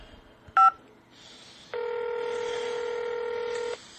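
A single short touch-tone keypress beep on a phone line, the caller pressing 5 to reach dispatch. About a second later comes a steady two-second telephone ringback tone as the call rings through, cutting off abruptly near the end.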